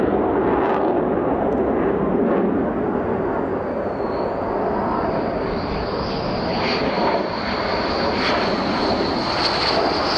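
F-15E Strike Eagle on approach with its landing gear down: a steady loud rush of jet noise from its twin turbofan engines, with a high turbine whine that comes in about three and a half seconds in and grows stronger as the jet nears.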